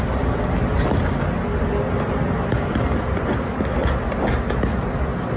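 Scattered light taps and creaks from a small Yorkshire terrier stepping and pawing about on a leather couch.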